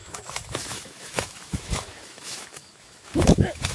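Hurried running footsteps through dry leaves and grass: irregular crunches and knocks a few times a second, mixed with handling noise from a jolting handheld phone. A brief, loud voice sound comes about three and a half seconds in.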